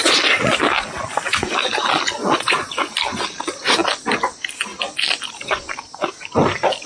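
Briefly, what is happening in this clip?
Close-miked chewing and crunching of a mouthful of buffalo innards curry and rice, many quick irregular clicks from the mouth.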